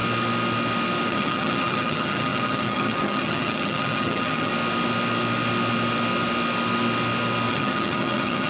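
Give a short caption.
Outdoor air-conditioner condenser unit running in cool mode: a steady hum from the compressor and condenser fan with a few held tones over a low drone.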